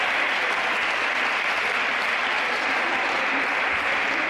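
Theatre audience applauding steadily at the close of a belly dance performance: dense, even clapping.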